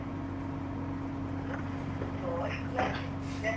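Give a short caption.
Steady interior drone of a city transit bus, broken by two abrupt cuts. The last and longest part is a constant hum with a steady low tone while the bus stands at a stop, with a few short stretches of indistinct talk over it.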